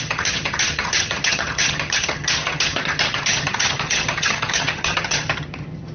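Aerosol can of chain lube being shaken, its mixing ball rattling fast at about five clacks a second before stopping near the end.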